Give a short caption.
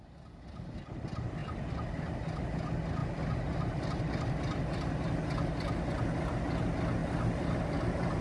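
Diesel locomotive engine running with a steady low rumble as the train pulls slowly out of the station.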